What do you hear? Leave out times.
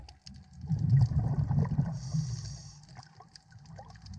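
Scuba diver's regulator breathing heard through the camera's underwater housing.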